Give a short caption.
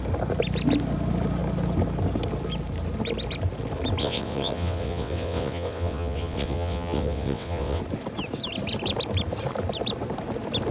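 A brood of ducklings peeping: short, high cheeps come in scattered little clusters over a low steady background hum.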